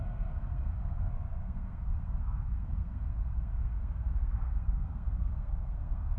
Moorlinse, Berlin Buch - near the pond, ambience
10:19 Moorlinse, Berlin Buch
Deutschland, 23 December